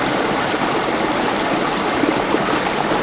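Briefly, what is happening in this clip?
Creek water trickling over rocks in a small cascade into a pool, a steady, unbroken babble.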